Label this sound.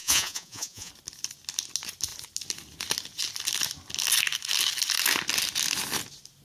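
foil wrapper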